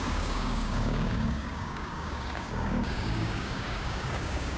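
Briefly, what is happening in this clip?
Road traffic in rain: a steady hiss of tyres on a wet road over a low rumble of engines.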